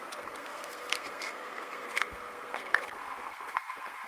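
Several light rustles and short clicks as a hand rummages in shredded paper box filler and picks up a boxed lipstick, over a steady hiss.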